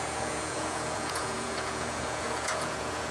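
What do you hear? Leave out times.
A few short clicks and taps as a fish wire is worked into the holes of a truck's frame rail.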